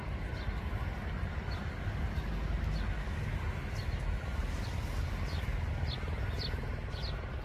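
Steady low rumble of road traffic. Over it, from about midway, a bird gives short, high, falling chirps about twice a second.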